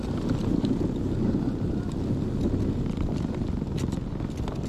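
Homebuilt tracked electric snow bike with dual NPC Black Max electric motors running through snow: a steady low rumble of the drive and tracks churning snow, with wind buffeting the microphone and a few light clicks.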